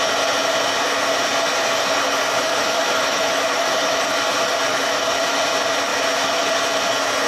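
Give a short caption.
DeWalt heat gun running steadily, its fan blowing hot air with a constant whir and a few steady tones. A Kydex sheet is held at its nozzle to soften it for folding.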